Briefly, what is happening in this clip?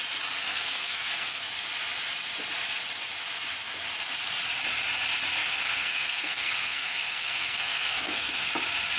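Onion, tomato and turmeric masala sizzling in oil in a non-stick pan, sautéing on a low flame, with a spatula scraping and tapping as it is stirred.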